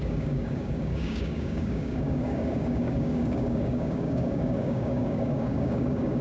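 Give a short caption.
Cabin noise inside a Boeing 737-700 taxiing, its two CFM56-7B engines at taxi idle: a steady low drone made of several even hums, unchanging throughout.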